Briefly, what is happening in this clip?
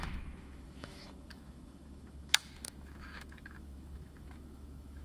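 Several sharp knocks and clatters over a low steady hum.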